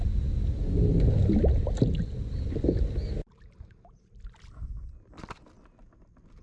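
Wind rumbling on the microphone and water sounds around a fishing kayak. The rumble cuts off abruptly about halfway through, and the rest is quieter, with small scattered clicks and knocks.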